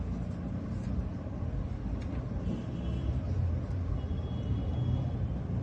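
Steady low background rumble with no speech, with a few faint short high tones near the middle and one or two faint clicks.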